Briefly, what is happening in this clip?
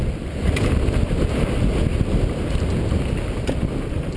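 Wind rushing over the microphone of a mountain bike riding fast down dirt singletrack, with tyre and trail noise and a few sharp knocks as the bike hits bumps.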